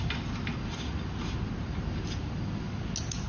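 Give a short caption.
Light metallic clicks and ticks of a screwdriver and small fasteners being worked while fitting a scooter's rear fender bracket, scattered and faint.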